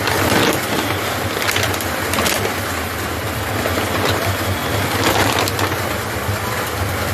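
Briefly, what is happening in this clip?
Kitchen handling sounds.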